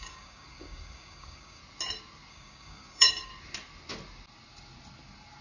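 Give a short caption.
A few light clinks and taps of metal trays and a glass bowl.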